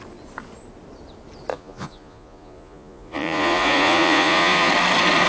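A few light clicks, then a little past halfway a countertop blender starts abruptly and runs steadily at speed, pureeing vegetables and beer into a soup.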